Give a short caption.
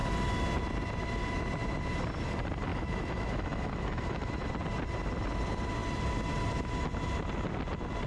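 Cabin noise of a UH-60 Black Hawk helicopter in flight, powered by twin turboshaft engines: a loud, steady roar of rotor, engines and rushing air, with a steady high-pitched whine over it.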